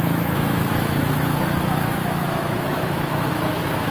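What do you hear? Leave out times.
Road traffic passing close by.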